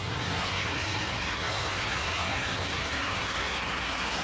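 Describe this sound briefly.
Junkers Ju 52 trimotor's three radial engines at full takeoff power, a loud steady propeller drone as the plane rolls down the runway and climbs away.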